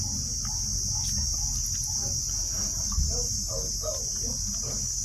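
Steady high-pitched chorus of insects, cricket-like, unbroken throughout. Over it come a few faint short sounds, thickest a few seconds in, as a baby vervet monkey suckles milk from a syringe teat.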